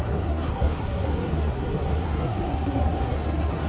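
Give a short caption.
An engine idling steadily: a low, even rumble with a faint constant whine above it.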